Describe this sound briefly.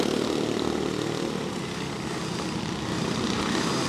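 A pack of 13 hp racing go-kart engines.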